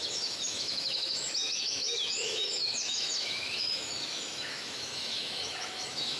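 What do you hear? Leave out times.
Outdoor spring birdsong.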